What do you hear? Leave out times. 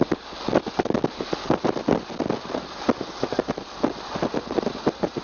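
Wind rushing past an open car window and buffeting the camera microphone, over the road noise of the moving vehicle.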